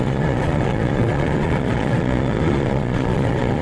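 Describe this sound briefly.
Jet engine and airflow noise heard from inside a Blue Angels jet's cockpit in formation flight: a steady, loud rumble with a faint thin whine above it.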